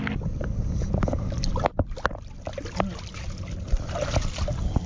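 Water sloshing around someone wading in the shallows, with wind rumbling on the microphone and scattered clicks and knocks.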